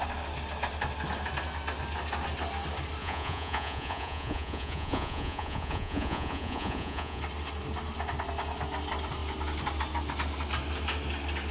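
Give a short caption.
Heavy diesel machinery working: a John Deere 323E compact track loader moving soil beside a running Komptech Joker mobile trommel screen.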